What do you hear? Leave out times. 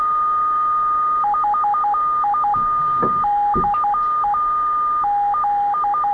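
QO-100 satellite's upper beacon heard through an SDR in upper-sideband mode: a clean tone that switches back and forth between a lower and a higher pitch in an irregular data-like pattern, over a narrow band of receiver hiss. The tones hold a steady pitch with no audible drift.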